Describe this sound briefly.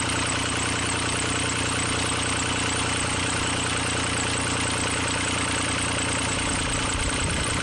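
A 1985 Cub Cadet 1512's Kubota three-cylinder diesel running steadily.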